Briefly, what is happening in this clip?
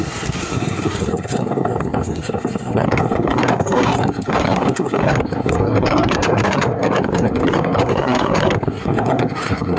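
Wind buffeting and crackling on the microphone over the steady noise of a vehicle in motion, heard from the seat of an open-sided canopied tricycle.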